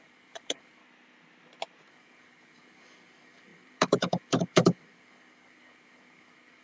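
Computer keyboard keys tapped in a quick run of about eight strokes, starting about four seconds in, after a few single clicks earlier.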